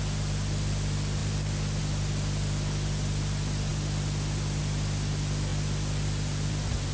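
Steady hiss over a low, steady hum, with nothing else sounding. The hum shifts slightly about six and a half seconds in.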